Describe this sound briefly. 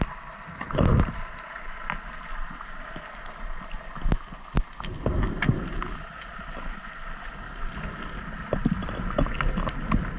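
Underwater ambience heard through a camera housing on a speargun.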